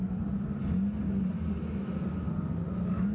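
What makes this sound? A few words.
car engine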